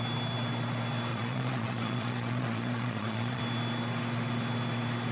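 Steady hum of a stopped light rail car's ventilation and electrical equipment heard from inside the car, a low drone with a faint high whine over it.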